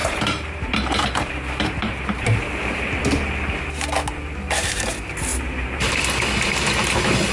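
Plastic clicks, knocks and clatter as a Mr. Coffee drip coffee maker is filled with water and set up, with a paper filter handled into the basket.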